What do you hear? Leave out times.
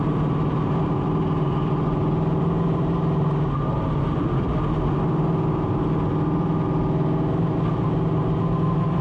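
Big-block V8 of a dirt modified running steadily at slow pace-lap speed behind the pace truck, heard loud from inside the cockpit.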